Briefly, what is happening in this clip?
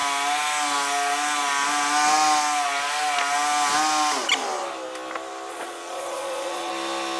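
Wood-Mizer LT15 Wide portable band sawmill cutting through a log: its engine runs steadily under load beneath the hiss of the band blade in the wood. The sound alternates between louder and quieter spells several times.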